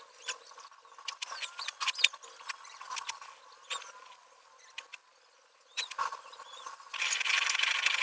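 Graphite pencil scratching across paper in short strokes with sharp ticks, a brief lull about five seconds in, then steady rapid scribbling near the end as the pencil goes round in small circles.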